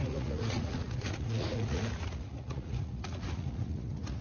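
A curved pruning knife cutting through woody tea-bush stems: about half a dozen sharp, scattered clicks over a steady low rumble.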